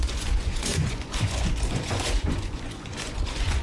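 Packaging crinkling and rustling as something is opened by hand, in irregular crackles, the sharpest about a second in.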